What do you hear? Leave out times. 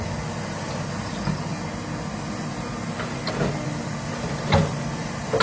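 Komatsu hydraulic crawler excavator's diesel engine running steadily under load while the bucket digs into soil and roots, with sharp cracks and knocks several times.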